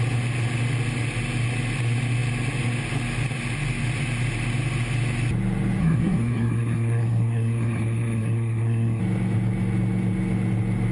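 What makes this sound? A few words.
microlight engine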